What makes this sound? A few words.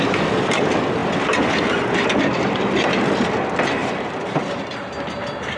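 train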